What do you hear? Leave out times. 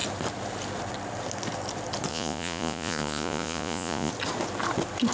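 Eating sounds: chewing and lip smacks, with small clicks as fingers pick up rice and sambal.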